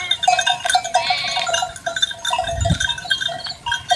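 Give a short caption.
A flock of sheep bleating, many short calls from different animals overlapping and repeating all through.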